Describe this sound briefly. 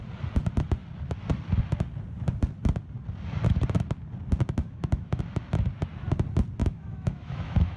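Fireworks display.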